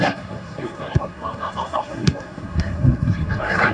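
Soccer players' scattered shouts and calls during play, with sharp thuds of the ball being kicked. The loudest kick comes about a second in.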